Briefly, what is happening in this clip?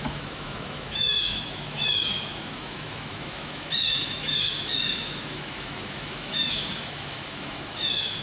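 A bird calling over and over in the woods.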